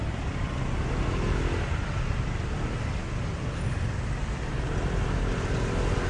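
Motorbike and car traffic passing close by on a city street: a steady mix of small engines and tyre noise, with the hum of a passing engine rising a little about half a second in and again near the end.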